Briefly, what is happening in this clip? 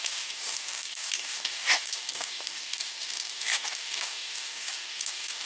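A socket wrench loosening the crankcase bolts of a Hyosung GD250N engine.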